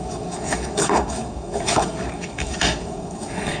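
Tarot cards being handled and dealt from a hand-held deck onto a cloth-covered table: three short, sharp clicks about a second apart.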